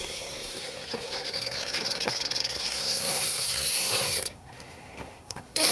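Steel tape measure blade being drawn out, a faint steady rasping hiss that builds slowly and stops suddenly about three-quarters of the way in; a short louder rustle follows near the end.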